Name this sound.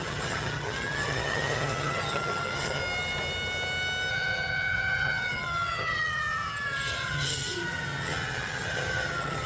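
siren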